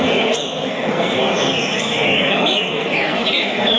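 Several caged trinca-ferros (green-winged saltators) singing, their short whistled phrases sliding up and down and overlapping one another, over a low murmur of voices.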